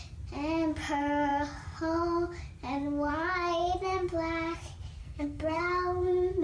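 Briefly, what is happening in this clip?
A young girl singing unaccompanied, in short phrases of long held notes with brief breaks between them.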